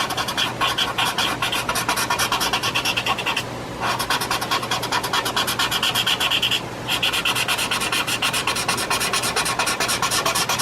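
Paper blending stump scrubbing graphite shading on a paper tile: quick back-and-forth rubbing strokes that smudge the pencil shading, pausing briefly twice, about three and a half and six and a half seconds in.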